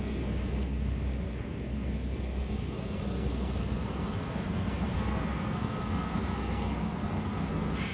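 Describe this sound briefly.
A fire truck's engine running steadily with a constant low hum, amid voices.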